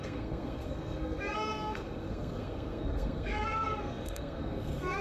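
A domestic cat meowing repeatedly, three meows about two seconds apart, each rising and then falling in pitch. The owner reads the meowing as begging for food or a treat the cat has already had.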